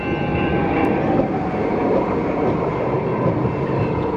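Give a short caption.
Modern low-floor electric trams (Alstom Citadis and Bombardier Flexity) running past on the rails.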